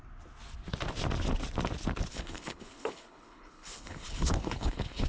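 A black cloth goose flag on a wooden stick being waved, its fabric flapping and rustling in two spells of quick, irregular flaps, the second starting about three and a half seconds in.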